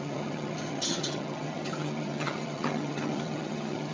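A steel ladle stirring a kadhai of chicken in gravy and knocking against the pan in irregular clicks, over the steady roar of a gas burner. A short high hiss comes about a second in.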